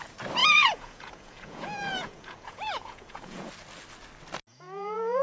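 Giant panda giving a series of short bleating calls, each rising then falling in pitch, about one a second. About four seconds in, the sound cuts to a different, longer animal call that climbs steadily in pitch, with a low steady hum under its start.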